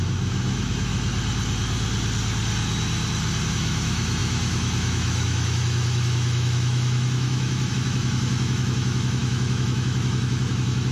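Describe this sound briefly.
Ram 2500 Cummins 6.7 L inline-six turbo-diesel running through a damaged exhaust that may have fallen off, no longer sounding stock.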